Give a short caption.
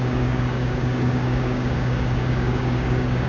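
Steady low hum with an even hiss: background room noise, unchanging throughout.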